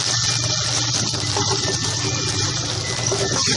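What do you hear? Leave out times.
Sliced onions and bay leaves sizzling in hot oil in an aluminium kadai while a metal spoon stirs them, scraping and clinking against the pan.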